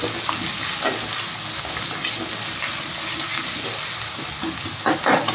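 Sliced onions and green chillies sizzling in hot oil in a steel kadhai on high flame, while a spatula stirs them, scraping and clicking against the pan. There are a few louder scrapes about four and a half seconds in.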